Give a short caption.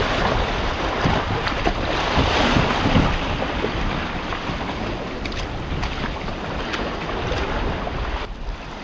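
Wind buffeting the microphone over swell washing and surging against rocks.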